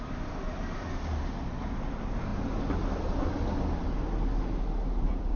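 Small car driving slowly past on a cobblestone street, its engine and tyre rumble growing louder and loudest about four seconds in.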